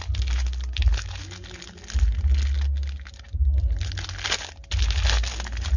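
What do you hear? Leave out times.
Plastic packaging crinkling and tearing in irregular bursts as it is opened by hand, with a low rumble of handling noise.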